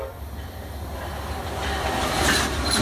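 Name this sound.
train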